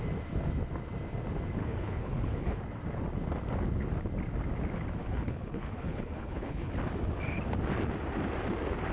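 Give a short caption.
Wind buffeting the microphone of a camera on a moving Honda PCX 125 scooter, a steady rushing noise with the scooter's engine and road noise underneath.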